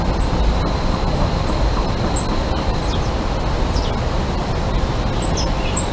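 Evening riverside ambience: a steady low rumble with a small high chirp repeating roughly every half second, and a few short calls from birds.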